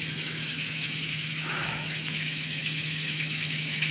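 Heavy rain pouring down steadily and splashing on a flooded patio, heard from indoors through a shut door, with a faint steady low hum underneath.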